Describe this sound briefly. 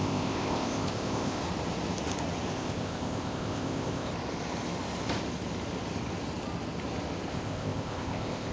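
A ferry under way: a steady rush of water churning along the hull, with wind buffeting the microphone and a low engine drone underneath.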